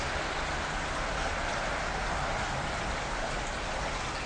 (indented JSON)
{
  "title": "Utena, Lithuania, underbridge study in two parts",
  "date": "2018-07-19 19:40:00",
  "description": "investigating my little town's bridges. the recording is two aural parts mix. the first part - audible evening soundscape under the bridge. the second part - probably fictitious aural scape received from normally unaudible sources with the help of contact microphones anf electromagnetic antenna",
  "latitude": "55.50",
  "longitude": "25.60",
  "altitude": "106",
  "timezone": "Europe/Vilnius"
}